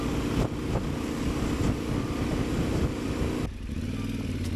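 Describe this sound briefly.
Adventure motorcycle engine running while riding.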